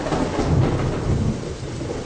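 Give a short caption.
Thunderstorm.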